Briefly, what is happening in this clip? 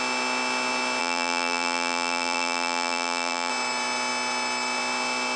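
Light aircraft's engine running steadily at cruise, a constant droning buzz.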